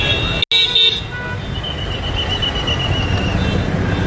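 Vehicle horn tooting about a second in, then a trilling whistle, over the steady noise of slow-moving traffic and a crowd on the road.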